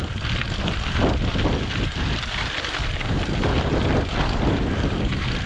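Wind buffeting the microphone of a camera on a mountain bike being ridden, with steady rumble and many small knocks and rattles from the bike.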